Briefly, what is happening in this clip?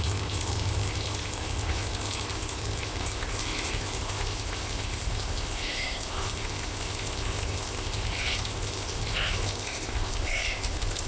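Adobo sauce simmering and bubbling in a wok around chicken pieces and boiled eggs, a steady wet trickling sound over a low, steady hum.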